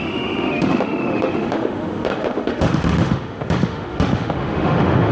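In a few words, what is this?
fireworks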